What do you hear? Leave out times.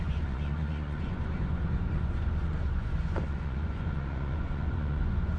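Fishing boat's engine running with a steady low drone.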